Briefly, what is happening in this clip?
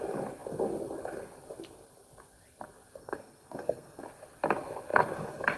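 Film soundtrack played through a television.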